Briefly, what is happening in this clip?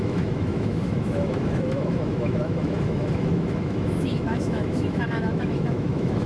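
Cabin noise of a Boeing 777-200 with GE90 engines landing, heard from a window seat over the wing.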